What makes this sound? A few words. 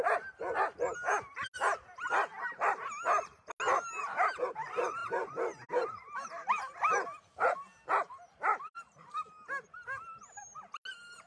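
sled dog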